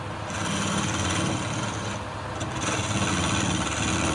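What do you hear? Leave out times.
Wood lathe motor running with a steady hum while a hand-held gouge cuts the spinning wooden stock: a continuous rough scraping of shavings being peeled off, swelling and easing as the tool is worked along the piece.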